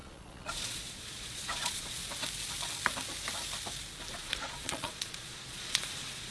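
Chicken and vegetables sizzling in a hot glass baking dish in the oven: a steady hiss with scattered pops and crackles, starting suddenly about half a second in.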